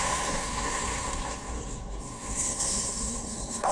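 Granulated sugar pouring from a plastic measuring cup onto cut lemon pieces in a steel bowl, a steady hiss that fades and comes back briefly. Two sharp knocks near the end.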